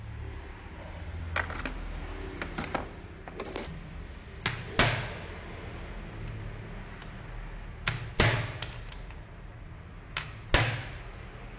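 Hammer blows on metal during the dismantling of a Bosch diesel injection pump: a few lighter taps, then three pairs of sharp strikes.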